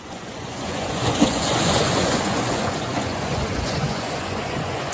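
Lake waves washing against the shore with wind, a steady rush that fades in over the first couple of seconds.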